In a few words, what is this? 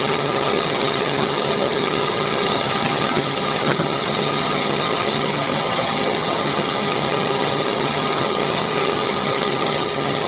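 wood lathe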